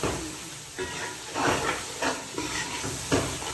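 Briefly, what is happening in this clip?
Ladle stirring onions, tomatoes and spices in a pot of hot oil.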